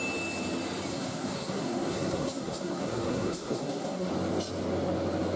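Heavy diesel truck engines running on a steep uphill grade, a steady low drone. A short high whistle sounds near the start.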